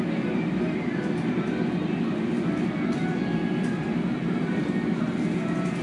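Steady low rumble of a ventilation fan drawing air over a table grill, with a short clink about six seconds in.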